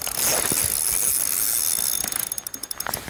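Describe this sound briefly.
Spinning reel being cranked in a lure retrieve: the gears whir steadily, with stretches of rapid fine clicking.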